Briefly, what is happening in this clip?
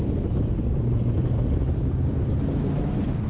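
Vehicle engine running steadily under way, its low drone shifting slightly in pitch, with heavy wind noise on the microphone.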